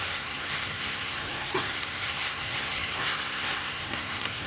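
Ground-beef filling with onion, peppers and herbs sizzling steadily in a stainless steel frying pan as a wooden spoon stirs and scrapes through it.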